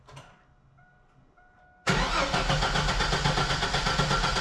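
2000 Chevy S10 ZR2's 4.3-litre V6 cranked by its starter, cutting in suddenly about two seconds in and running on without the engine catching. It won't start because the new fuel pump has no ground: the pump's ground at the back of the truck is disconnected.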